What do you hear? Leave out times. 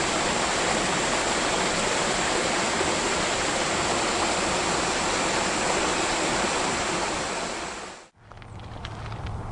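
River water flowing as a steady, even rush, with a thin high tone held steady above it.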